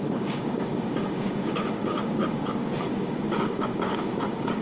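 Sharpie permanent marker writing on paper, a steady scratching broken into many short, irregular strokes as words are written.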